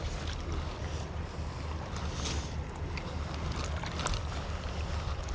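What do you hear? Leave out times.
Shallow creek water running over a rocky bed, with wind rumbling on the microphone.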